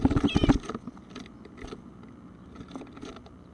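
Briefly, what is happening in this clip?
Bluebird nestlings moving inside a wooden nest box: bursts of scratching and thumping against the box.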